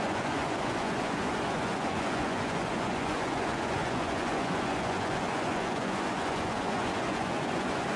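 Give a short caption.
Mountain river rushing over rapids: a loud, steady rush of water that does not let up.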